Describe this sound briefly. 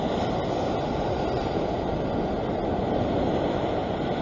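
Heavy ocean surf breaking and washing over a rock ledge: a steady rush of water.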